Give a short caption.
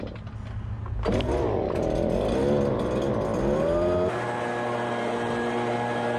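Handheld two-stroke gas leaf blower starting and running, its engine pitch rising and dipping as the throttle is worked.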